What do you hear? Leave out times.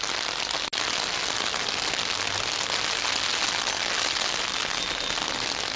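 Steady rain falling on wet paving, a dense even patter of close drops that runs on without a break.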